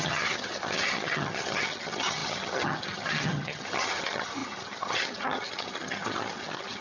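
Spatula stirring and scraping thick chicken curry gravy in a metal kadhai: irregular scrapes and knocks of the utensil against the pan, with the wet sound of the gravy being turned.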